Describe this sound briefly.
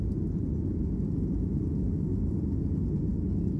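Boeing 737-800's CFM56-7B turbofan engines at takeoff thrust, heard from inside the cabin as a steady low rumble during the takeoff roll and initial climb.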